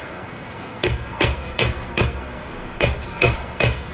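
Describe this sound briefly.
Hammer striking the top of a tetherball ground stake, driving it into the lawn.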